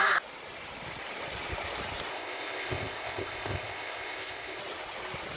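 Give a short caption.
RC jet boat's motor and water jet running at speed with a steady high whine, heard from a camera on the hull, with low thumps of the hull hitting the water.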